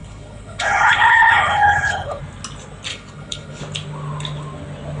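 A rooster crows once, a call of about a second and a half starting about a second in. Faint clicks follow.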